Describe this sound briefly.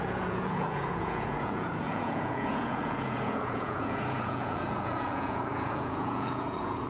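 Boeing B-17 Flying Fortress flying past low, its four Wright Cyclone radial piston engines and propellers making a steady, continuous drone.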